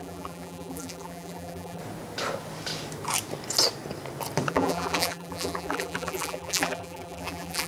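Close, wet chewing and mouth sounds of a man eating sushi, picked up by a clip-on microphone on his shirt, with irregular light clicks and scrapes of chopsticks on the plastic tray.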